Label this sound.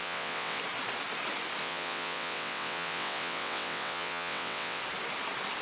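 knife on wood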